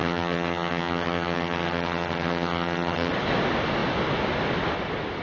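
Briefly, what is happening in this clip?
Steady rush of running water.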